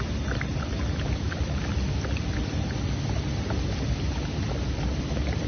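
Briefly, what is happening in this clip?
Dog lapping water from a plastic travel-bottle trough.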